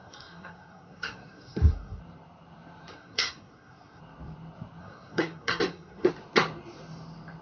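Hands and a screwdriver on a plastic arcade stick case: a dull thump about one and a half seconds in, then a quick run of sharp clicks and taps in the second half.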